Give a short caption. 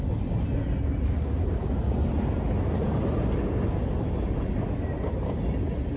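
Freight cars, mostly covered hoppers, rolling past close by at speed: a steady, loud rumble of steel wheels running on the rails.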